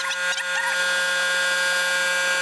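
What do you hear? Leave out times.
Small electric air compressor's motor and pump running with a steady high whine, filling the tank toward about 10 bar.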